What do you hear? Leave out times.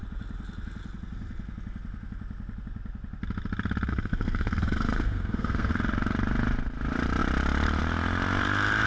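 Yamaha XT660X single-cylinder four-stroke with Leo Vince aftermarket exhausts, idling.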